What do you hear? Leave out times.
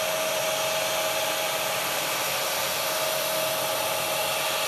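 Steady hiss of a mist coolant sprayer blowing onto a carbide end mill while a CNC mill runs a roughing pass, with a whine from the cut that fades in and out.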